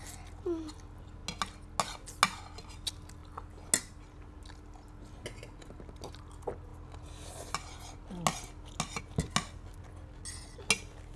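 Metal forks and spoons clinking and scraping against plates as several people eat noodles, in irregular sharp clinks.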